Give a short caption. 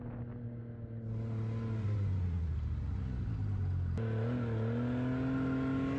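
Snowmobile engine running under way, its pitch rising and falling with the throttle. Two brief drops to silence split it into separate stretches.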